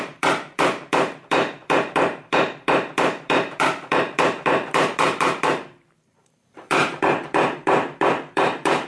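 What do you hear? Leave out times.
Rapid, even taps of a hammer on a PDR knockdown punch against a car's trunk lid, tapping down hail-dent high spots.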